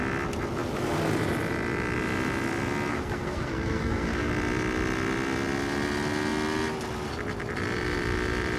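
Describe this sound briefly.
A car driving, heard from inside: a steady engine and road hum.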